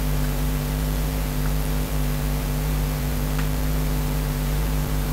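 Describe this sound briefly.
Steady electrical mains hum over a constant hiss, the recording's noise floor.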